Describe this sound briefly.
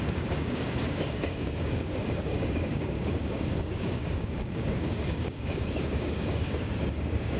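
Freight cars of a loaded CSX rail train rolling past close by: a steady, loud rolling noise of steel wheels on the rails, with many small clicks from the wheels over the track.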